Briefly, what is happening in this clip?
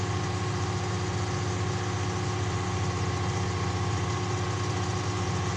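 Truck-mounted crane's engine running steadily to drive the crane.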